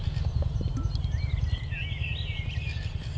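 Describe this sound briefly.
Songbirds singing in warbling, twittering phrases over a steady low rumble.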